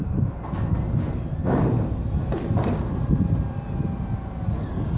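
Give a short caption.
Wind buffeting the microphone with a loud, uneven low rumble.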